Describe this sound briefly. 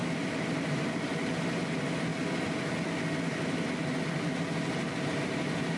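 Helicopter in flight, heard from inside the cabin: a loud, steady engine and rotor drone with several constant whining tones over it.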